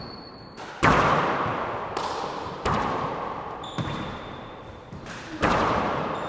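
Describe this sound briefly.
Four-wall handball rally.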